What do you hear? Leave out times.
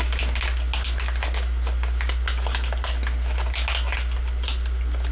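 Clear plastic zip-lock bag crinkling and crackling as hands open it and work small 3D-printed resin track parts out of it, giving many short, irregular clicks. A steady low hum runs underneath.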